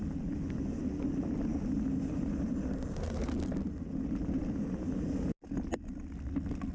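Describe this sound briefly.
Steady wind buffeting on a ride-mounted camera microphone, mixed with the rumble of a mountain bike descending a trail at speed.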